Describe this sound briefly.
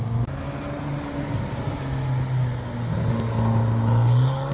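Sports car engines running loud and accelerating, the engine pitch climbing in rising sweeps as the cars pull away.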